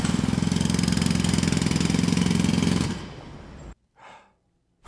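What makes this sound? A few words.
jackhammer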